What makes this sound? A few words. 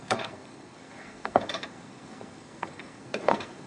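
spatula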